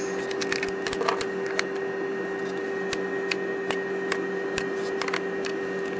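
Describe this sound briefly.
Small watch screwdriver working the screws on the plastic underside of a Dell XPS laptop.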